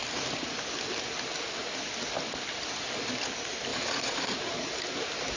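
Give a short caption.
Thin plastic bag crinkling and rustling in short bursts as hands move a wet catch of small fish into it and through it, over a faint steady hiss.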